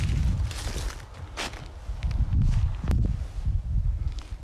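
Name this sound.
footsteps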